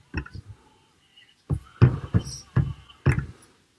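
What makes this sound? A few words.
microphone handling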